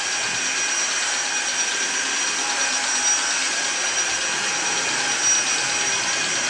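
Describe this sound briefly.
Cordless stick vacuum running steadily.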